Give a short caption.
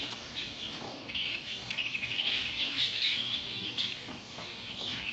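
Small birds chirping and calling continuously in a dense chorus.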